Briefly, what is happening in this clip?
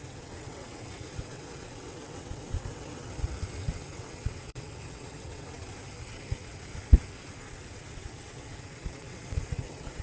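MIG welding arc from a Smartmig 265 Tenya welder running steadily at about 190 A, laying a straight bead on 8 mm thick steel plate: a continuous even hiss.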